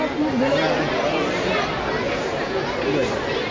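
A crowd of children chattering, with many voices overlapping at once.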